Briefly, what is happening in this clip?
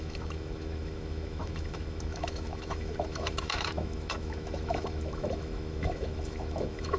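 Steady hum of a Minn Kota Terrova electric trolling motor holding the boat in place, with a low rumble underneath and a few sharp knocks on the boat scattered through.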